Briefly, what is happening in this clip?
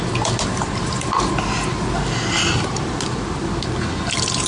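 Scattered drips and small clicks as a plastic syringe is filled with saline from a plastic cup over a bathroom sink for a child's nasal rinse.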